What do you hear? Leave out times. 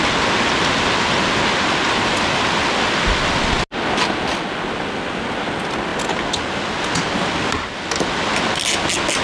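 Steady hiss of background noise with scattered clinks of metal parts and tools as an engine mount and its bolts are fitted into the engine bay.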